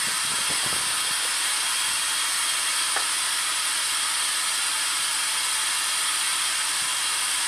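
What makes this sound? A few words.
air compressor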